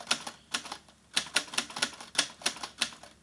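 Sharp key clicks struck at an uneven typing pace, about three or four a second, some in quick pairs.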